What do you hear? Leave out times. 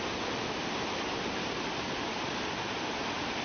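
Water overflowing the spillway of the 48.75 m Ponte Antoi dam and falling onto the rocks below: a steady, loud rush of falling water.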